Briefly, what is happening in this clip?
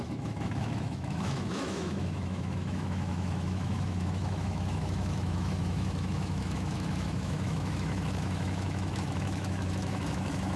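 Chevy Nova drag car doing a burnout: engine held at high, steady revs with the rear tyres spinning and squealing.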